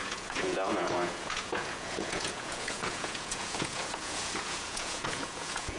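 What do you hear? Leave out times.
Footsteps on rocky ground.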